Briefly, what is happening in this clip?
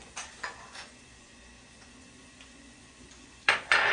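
A plastic clip-lock food container and a small bowl being handled and set down on the counter: scattered clicks and knocks.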